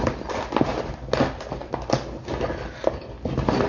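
A large diamond painting canvas being handled and rolled by hand on a tabletop: irregular crinkles, rustles and small clicks of the stiff canvas, several a second.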